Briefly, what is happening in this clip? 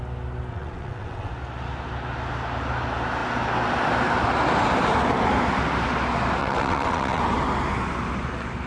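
A car passing on the road.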